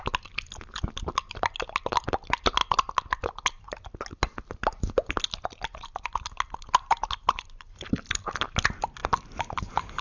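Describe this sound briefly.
Close-miked mouth sounds of someone eating a chocolate caramel and peanut ice cream bar: continuous rapid wet clicks, smacks and chewing.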